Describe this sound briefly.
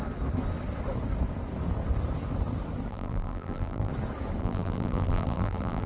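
Wind rushing and buffeting over the microphone with tyre noise on asphalt while riding an e-bike, a steady low rumble that rises and falls in gusts. A few faint, short rising chirps come through now and then.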